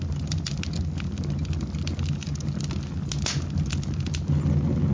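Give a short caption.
Log fire crackling in a fireplace: irregular sharp pops, a few of them louder, over a low steady hum.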